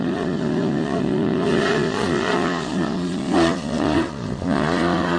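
LQ9 V8 of a long-travel 2001 Chevy 1500 pickup running hard across the desert, its pitch rising and falling as the throttle is worked. A short rush of noise comes about three and a half seconds in.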